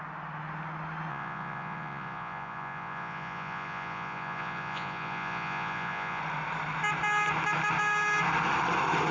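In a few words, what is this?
car engine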